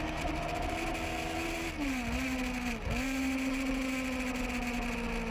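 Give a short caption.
Yamaha R6 sport bike's inline-four engine at track pace, heard from on board. The revs fall as it slows for a corner.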